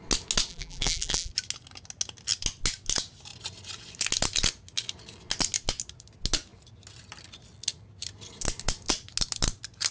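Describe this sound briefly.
Flush cutters snipping and snapping 3D-printed plastic support material off a small printed figure. The sound comes in irregular clusters of sharp clicks and crackling plastic breaks.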